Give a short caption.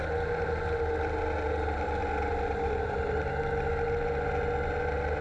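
BMW K1600 GTL's inline-six engine running steadily at road speed, its pitch drifting gently up and down with the throttle through the curves, over a low rumble of wind and road noise.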